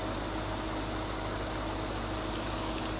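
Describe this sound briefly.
Pond aerator running: a steady motor hum over the hiss of churned, splashing water.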